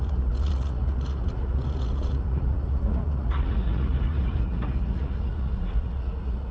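Loud, steady low rumble of a moving car's road and engine noise, cutting out for a split second just after the start.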